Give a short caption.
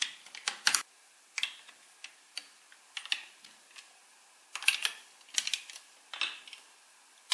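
Large plastic building blocks clicking and snapping together as pieces are pressed on by hand, with short plastic clatter between the snaps.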